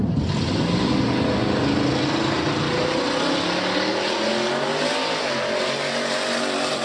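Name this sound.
truck engine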